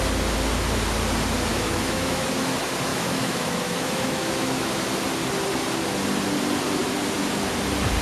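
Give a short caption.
Rushing water of fast river rapids over rocks, a loud, steady wash of noise.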